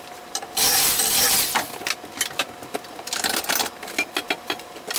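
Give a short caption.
A dust extractor runs with a steady hum while the miter saw makes three short cuts, each a brief rise and fall of motor whine.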